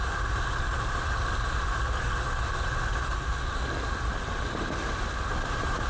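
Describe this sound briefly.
Gas camping stove burning under an enamel teapot, a steady hiss over a low rumble, as the water heats.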